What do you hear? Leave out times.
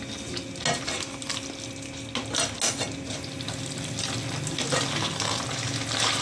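Mixed vegetables sizzling in a nonstick pan while a spatula stirs them through freshly added cornflour slurry.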